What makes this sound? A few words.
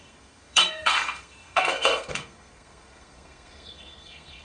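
pot; cricket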